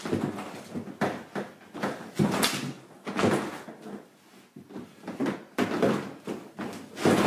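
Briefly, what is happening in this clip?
Plastic whitewater kayak scraping and bumping on a hard floor as it is rocked and rolled over by its paddler.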